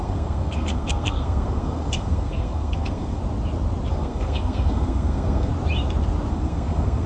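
Steady low outdoor rumble with faint, scattered small-bird chirps and short clicks, one small cluster about half a second in and a few more spread through.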